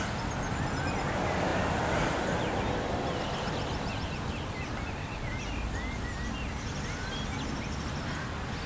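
Outdoor ambience: a steady low background rumble with small birds chirping now and then, and a single short sharp click near the end.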